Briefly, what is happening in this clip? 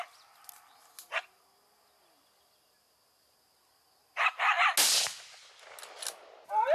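Coyote barking in short bursts.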